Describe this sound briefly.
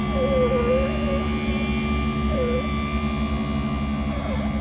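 Electric motor of an Enduro Premium caravan mover whining.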